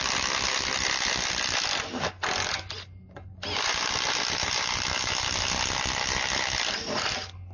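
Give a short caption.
Makita 18V Quick-Shift impact driver boring 1-inch holes, its impact mechanism hammering rapidly as the big bit loads it and binds.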